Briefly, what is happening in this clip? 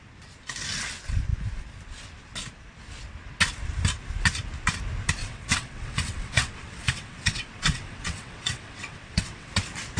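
Hoe blade chopping into the hard packed earth of a termite mound: a few scrapes first.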